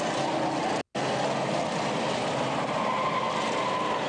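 Several race car engines running hard together as the field laps the oval, a dense steady din. The sound cuts out for an instant about a second in.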